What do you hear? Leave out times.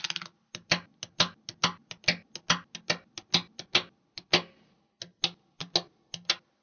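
Small magnetic balls clicking as rows of them snap onto a block of balls, in quick runs of sharp clicks.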